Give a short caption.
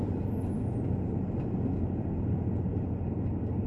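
Steady drone of a Mitsubishi Pajero's engine and tyres heard from inside the cabin while driving.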